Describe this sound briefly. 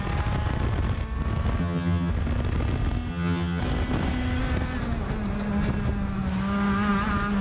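IAME X30 125cc two-stroke kart engine at racing speed, its pitch climbing in long sweeps as it revs out on the straights and dropping back as it comes off the throttle into the corners, several times over.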